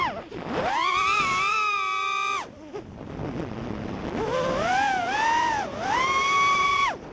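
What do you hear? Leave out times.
The brushless motors and three-blade props of a 5-inch FPV racing quadcopter (EMAX RS2205-S 2300KV motors) whine, and the pitch rises and falls with the throttle.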